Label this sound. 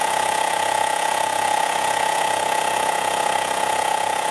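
model steam engine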